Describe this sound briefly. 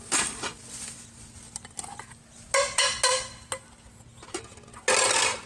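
Metal cooking pot and lid clanking as they are handled.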